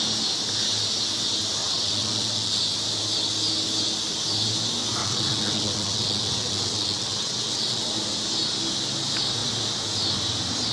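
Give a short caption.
Steady high-pitched insect chorus, with a low hum underneath.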